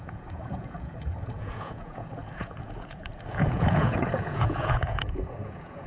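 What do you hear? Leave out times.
Scuba diver breathing through a regulator underwater.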